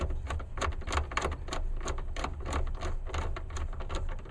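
Hand ratchet clicking as a socket on an extension runs down the nut on the negative main power cable terminal of a Honda Insight IMA battery: a quick, slightly uneven string of sharp clicks, several a second.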